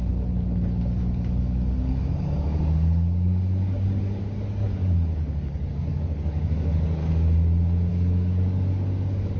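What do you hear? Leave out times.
Diesel engine of an ADL Enviro400 double-decker bus with a blown exhaust, heard from inside the bus as it accelerates through its Voith automatic gearbox: the engine note rises, drops at each of two upshifts.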